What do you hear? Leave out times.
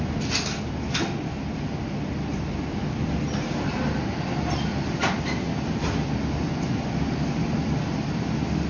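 Steady low background rumble of an indoor room, such as air conditioning.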